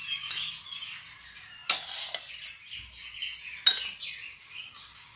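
A spoon clinks sharply twice against a ceramic bowl, about one and a half and three and a half seconds in, while the curry is spooned out. Birds chirp and twitter continuously in the background.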